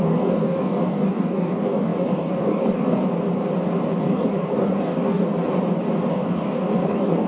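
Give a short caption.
Airbus A320 cabin noise while taxiing: the engines' steady hum at taxi thrust, heard from inside the cabin, with several steady low tones in it.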